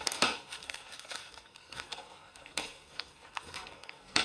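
A metal spoon stirring sugar into chopped vegetables in a large stainless steel pot: soft scraping with a few sharp clinks of spoon on pot, the loudest near the end.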